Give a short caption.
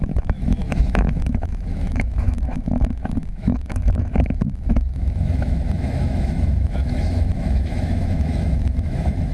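Cabin sound of a Boeing 737-800 taxiing: the CFM56 engines and the rolling of the airframe make a steady low noise.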